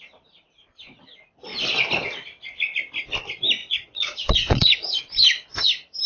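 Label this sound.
chick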